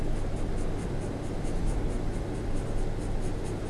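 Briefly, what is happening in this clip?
Graphite pencil shading on drawing paper: a continuous scratchy rasp of quick short strokes.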